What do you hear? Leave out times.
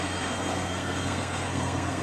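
Truck-mounted borewell drilling rig running loud and steady while drilling, a dense mechanical din over the low hum of its engine.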